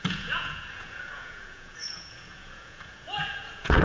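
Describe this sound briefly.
Volleyball rally in a reverberant gymnasium.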